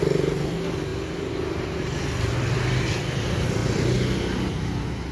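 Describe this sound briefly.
A motor vehicle engine running close by, its pitch shifting as it goes.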